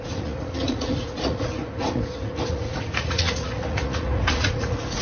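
Scissors cutting through a paper pattern piece: a run of quiet, irregularly spaced snips.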